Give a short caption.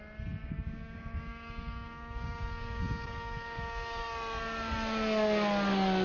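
Seagull Boomerang RC trainer plane flying.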